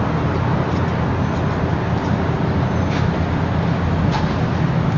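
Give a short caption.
Steady city street traffic: vehicle engines giving a low hum under a wash of road noise, with a few faint clicks.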